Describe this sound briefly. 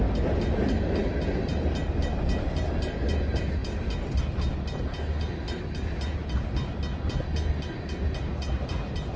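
Freight train cars (covered hoppers and tank cars) rolling past a grade crossing, their wheels rumbling steadily on the rails. Over them a RACO mechanical crossing bell rings on with rapid, even strokes.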